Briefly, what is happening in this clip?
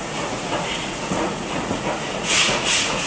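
LMS Stanier Class 5 4-6-0 (Black 5) steam locomotive working a train away from the station.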